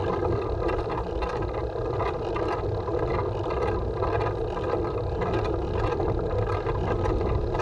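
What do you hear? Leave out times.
Steady rush of wind and tyre-on-road noise from a road bicycle being ridden, with wind buffeting the bike-mounted camera's microphone.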